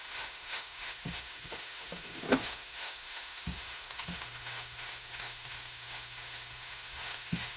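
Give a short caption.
Rice, kimchi and squid sizzling in a hot nonstick frying pan while a silicone spatula stirs and scrapes through them, with irregular soft knocks of the spatula against the pan.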